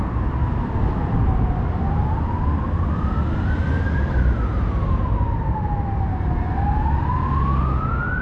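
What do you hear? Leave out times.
Emergency vehicle siren wailing.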